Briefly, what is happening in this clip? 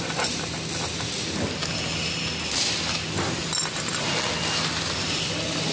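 Small square steel plates clinking and scraping as they are laid out by hand on a steel workbench: scattered sharp metal clinks over a steady low hum.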